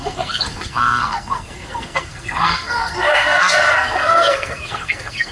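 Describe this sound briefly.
Domestic fowl calling.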